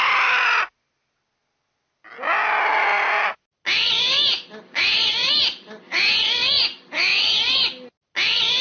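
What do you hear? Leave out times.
A string of different animal calls.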